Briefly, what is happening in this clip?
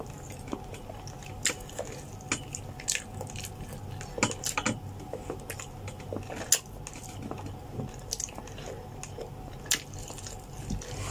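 Close-up eating sounds: chewing, biting and mouth clicks on grilled chicken, as short scattered noises.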